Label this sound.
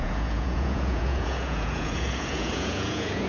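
fire engine siren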